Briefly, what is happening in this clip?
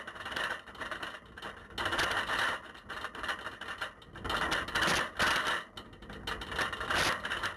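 Camera rattling and clattering in a bicycle basket as the bike is ridden along the road: irregular loud bursts of rattling over a steady background of riding noise. The uploader calls it really rattly and noisy.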